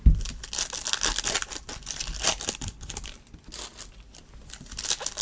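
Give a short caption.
Stack of Topps Gallery baseball cards being flipped through by gloved hands.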